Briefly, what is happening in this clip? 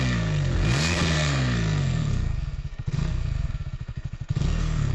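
KTM RC200 BS6's 199.5 cc single-cylinder four-valve engine running through its reworked BS6 silencer and catalytic converter, heard close at the underbelly exhaust outlet.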